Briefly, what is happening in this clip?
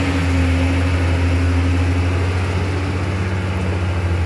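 Diesel engine of a loaded Hino 500 truck labouring as it climbs a steep hairpin bend.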